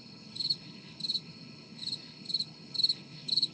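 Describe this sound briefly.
Cricket chirping.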